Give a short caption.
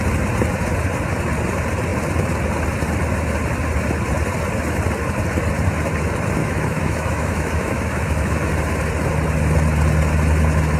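A steady low mechanical hum, like a motor or engine running, over a constant hiss.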